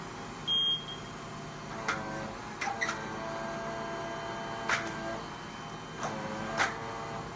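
Hydraulics of a truck-mounted crane whining at steady pitches that step up and down a few times as the boom and brick grab are worked, over the lorry's running engine. A handful of sharp clunks and clicks come from the crane and grab as the pack of bricks is set down.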